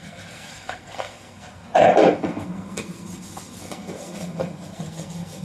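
Household items being handled and wiped on a kitchen table, with faint rubbing and light clicks, and a loud double knock of something being set down or clattering about one and a half seconds in.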